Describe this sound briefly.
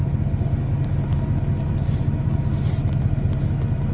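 Steady low motor hum, unchanging throughout, with a few faint brief clicks.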